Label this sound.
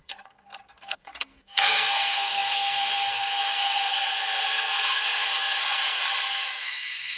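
milling machine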